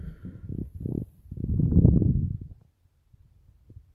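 Low rumbling handling noise from the camera being moved: several short bursts, with the longest and loudest about two seconds in.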